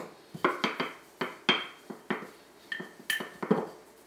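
Wooden rolling pin and hands knocking and clattering on a hard ceramic tile countertop as tart dough is rolled out: about a dozen irregular sharp knocks, several with a brief ring.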